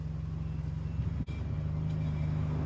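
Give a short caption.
Toyota Yaris hatchback reversing slowly at idle.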